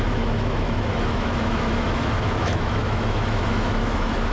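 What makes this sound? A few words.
truck engine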